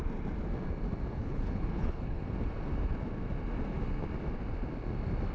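Steady wind noise buffeting the microphone over the engine and road noise of a Ducati Multistrada V4 S motorcycle cruising at about 80 km/h.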